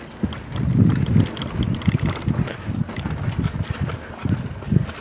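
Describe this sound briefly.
Bicycles rattling and jolting over a rough, potholed dirt path, with irregular low thumps and clicks.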